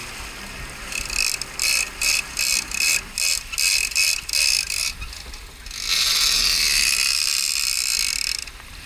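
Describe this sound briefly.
Open deck of a sportfishing boat during a fight with a hooked giant bluefin tuna on a big-game rod and reel.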